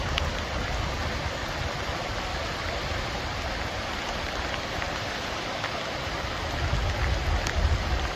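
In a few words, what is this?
rain and wind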